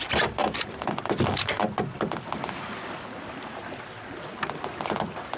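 A clatter of knocks and clicks from a Finn dinghy's hull, deck and rigging as the sailor shifts across the boat, dense for the first two and a half seconds, then a short burst again near the end, over a steady hiss of water and wind.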